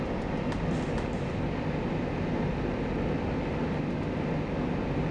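Steady, loud road and wind noise from inside a vehicle travelling at speed: an even low rumble with hiss over it, unbroken throughout.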